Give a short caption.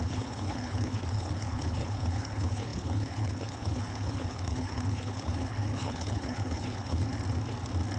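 Steady road and riding noise from a road bicycle in motion: a continuous low rumble with an even hiss over it.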